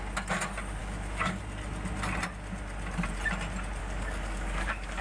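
Case backhoe loader's diesel engine running steadily while the backhoe digs, with irregular knocks and scrapes from the bucket and arm working in the soil.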